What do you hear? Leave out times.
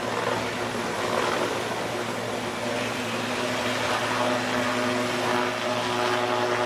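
Helicopter taking off from a ship's helideck and flying away: steady, loud rotor and turbine noise.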